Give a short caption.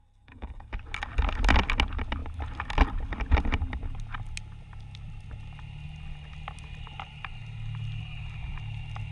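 Underwater sound through a camera housing: a steady low rumble of water and the diver's movement, with bouts of rattling clicks.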